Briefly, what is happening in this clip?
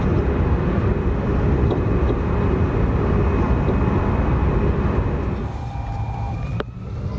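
Alstom Régiolis regional train heard on board while running.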